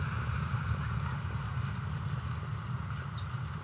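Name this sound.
racetrack ambience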